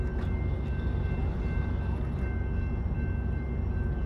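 Amtrak California double-deck passenger train beside the platform: a steady low rumble with several high, steady whining tones over it and a few faint clicks about half a second in.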